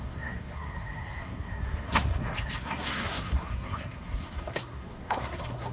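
A rooster crows once, a single held call in the first couple of seconds. Water splashes and sloshes as buckets are dipped into a plastic drum, and a steady low drone runs underneath.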